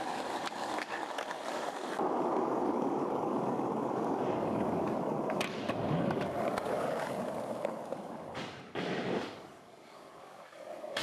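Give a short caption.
Skateboard wheels rolling on concrete, with the board clacking sharply against the ground several times along the way.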